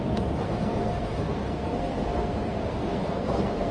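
Steady low rumble of lecture-room background noise, like ventilation, with two faint clicks, one about half a second in and one near the end.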